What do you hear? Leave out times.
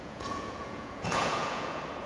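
Badminton rackets striking a shuttlecock in a rally.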